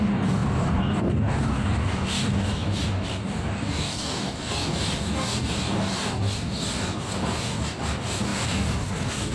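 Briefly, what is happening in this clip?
Continuous sanding: a steady scraping and rubbing in many quick strokes.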